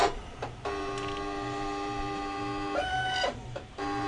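Silhouette Cameo vinyl cutter's motors whining steadily as it loads the cutting mat, in several runs with short pauses. One run, shortly before the end, is higher-pitched.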